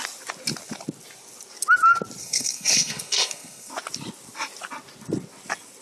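English bull terrier moving about close by, with scattered sniffing, breathing and scuffing noises and one short, high whine about one and a half seconds in.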